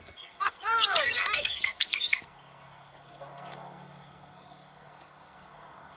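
A squeaky dog toy squeezed over and over as a lure, a fast run of rising-and-falling squeaks lasting about two and a half seconds. A faint steady low hum follows.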